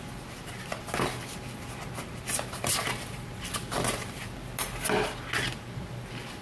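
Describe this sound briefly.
Tarot cards being shuffled and pulled from the deck by hand: a dozen or so scattered soft snaps and taps at an irregular pace.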